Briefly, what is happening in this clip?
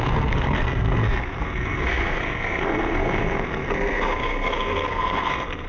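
Loud, continuous vehicle and road noise with a few short knocks.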